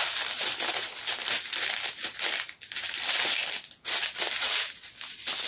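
Small plastic bags of diamond-painting drills crinkling and rustling as they are handled, in irregular bursts with a few short pauses.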